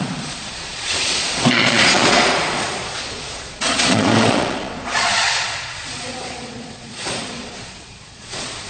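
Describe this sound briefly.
Scrapes, knocks and rustles of a person moving about: headphones coming off, a plastic chair shifting on a tiled floor as he stands, and a track jacket being pulled off.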